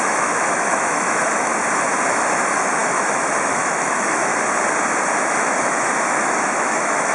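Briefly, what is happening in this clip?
Steady loud rush of whitewater: river water pouring over a dam spillway and running through rapids.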